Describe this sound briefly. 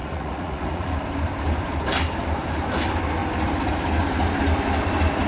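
Diesel multiple unit running past on the platform line.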